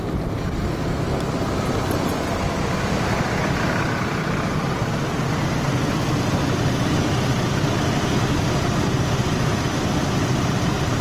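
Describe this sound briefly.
Road traffic heard from a moving motorcycle.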